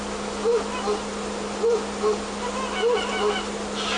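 Domestic white geese honking: a short two-part honk repeats about once a second, with a burst of higher, more excited calls near the end, typical of geese raising alarm at an intruder.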